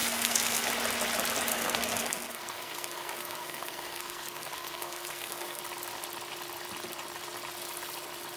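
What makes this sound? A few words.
deep frying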